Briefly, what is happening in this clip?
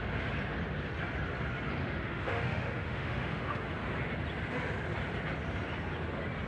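Freight train of covered hopper wagons rolling past on the rails, giving a steady rumble of wheels and cars.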